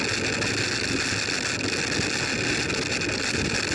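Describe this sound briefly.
Steady wind and tyre noise of a bicycle riding along a tarmac road, with wind buffeting the microphone and a constant high whine over it.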